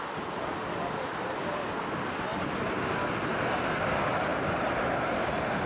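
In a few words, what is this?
jet engine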